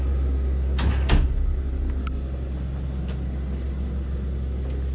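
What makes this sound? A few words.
door latch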